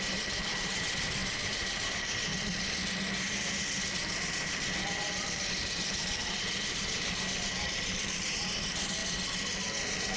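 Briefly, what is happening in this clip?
Train running on rails: a steady rumble and hum with a constant thin high whine, and repeated short squeals that slide in pitch.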